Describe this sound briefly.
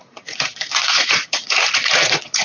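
A 2015-16 Upper Deck Champs hockey card pack's wrapper being torn open and crinkled.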